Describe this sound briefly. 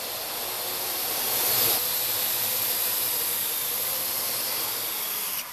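Parrot AR.Drone quadcopter hovering.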